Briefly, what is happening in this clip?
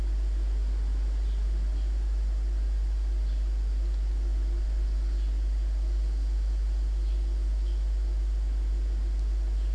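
A steady low hum that does not change, with a few faint short ticks over it.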